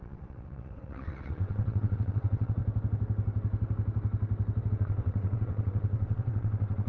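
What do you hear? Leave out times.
A motorcycle idles quietly.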